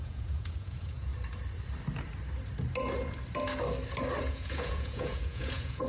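Minced meat, onions and garlic frying in a pan. The sizzling is faint at first. From about halfway through, a wooden spoon stirs and scrapes the pan in strokes about every half second.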